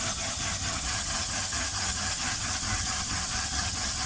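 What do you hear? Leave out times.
Coolant spraying inside the enclosure of a Puma TT2100SYYB CNC lathe during a part-off cut in Haynes 188, heard as a steady hiss.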